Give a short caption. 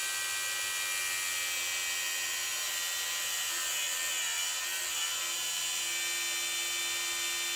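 Milwaukee M18 cordless angle grinder cutting steel with a cut-off disc.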